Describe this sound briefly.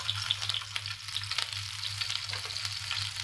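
Large chunks of onion dropped into hot oil in a nonstick kadai, sizzling and crackling in the oil. The sizzle starts abruptly as the first pieces go in and keeps up steadily.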